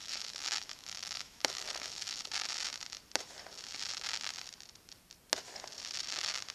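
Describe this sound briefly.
Aerial fireworks display.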